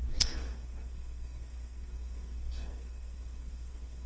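A single sharp click about half a second in, then a low steady hum.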